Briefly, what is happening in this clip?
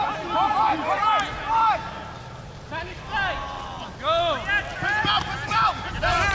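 Several men shouting short, overlapping calls during rugby play, with no clear words, over the field's open-air background.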